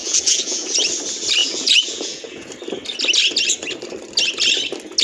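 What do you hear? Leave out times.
A flock of budgerigars chattering, a steady, dense mix of quick high chirps and twitters.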